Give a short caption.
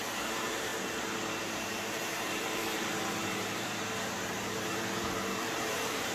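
Upright vacuum cleaner running over carpet: a steady motor drone with a thin high whine.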